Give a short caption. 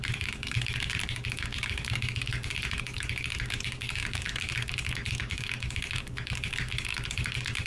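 Continuous typing on a 7V mechanical keyboard with lubed Salmon tactile switches, a polycarbonate plate and ePBT keycaps: a steady, even stream of key clacks. A faint steady fan hum runs underneath.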